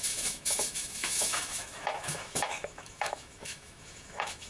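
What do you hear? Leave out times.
Knife chopping on a cutting board: a series of sharp, irregularly spaced strokes.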